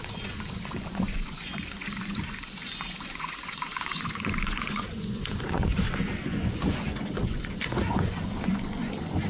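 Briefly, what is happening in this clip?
Fishing gear in a kayak: a baitcasting reel being worked and light knocks and clicks against the hull, a few sharp clicks standing out, over low water and boat noise.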